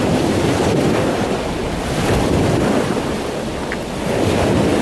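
Wind buffeting the microphone over open water, a rushing noise that swells and fades three times, with water moving.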